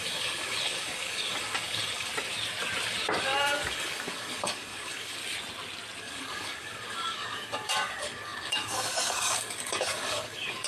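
Thick chicken curry sizzling in a metal karahi while a wooden spatula stirs and scrapes through it, with a few sharp knocks against the pan. The curry is finished and about to come off the heat.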